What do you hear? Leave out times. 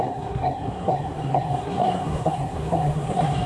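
Japanese level-crossing warning bell dinging in a steady rhythm.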